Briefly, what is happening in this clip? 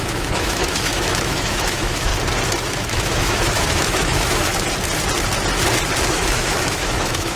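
Heavy rain falling steadily on the car's roof and windows, heard from inside the car.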